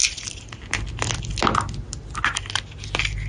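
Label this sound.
slime toppings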